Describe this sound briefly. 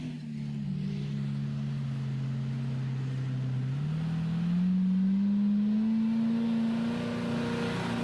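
Off-road 4x4 engines revving hard under load in mud.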